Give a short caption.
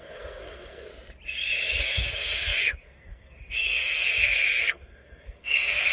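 A man's wordless light-language vocalising: a string of forceful, breathy blowing and hissing sounds.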